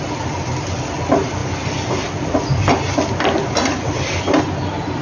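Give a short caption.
Dosa batter cooking on a hot iron tava over a gas burner: a steady low sizzling hiss with a few light clicks.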